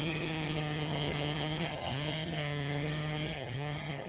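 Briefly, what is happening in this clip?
Two-stroke Stihl chainsaw cutting into a mahogany trunk, revving up and down in repeated bursts.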